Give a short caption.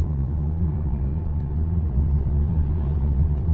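Steady low rumble of a car's road and tyre noise heard from inside the cabin, cruising at about 40 mph.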